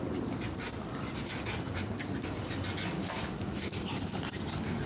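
Two small dogs at play, panting, with scattered light clicks of their claws on a tiled floor.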